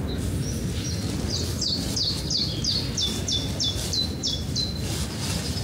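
A songbird singing a run of about ten quick down-slurred whistled notes, about three a second, starting some a second in, over a steady low rush of woodland ambience.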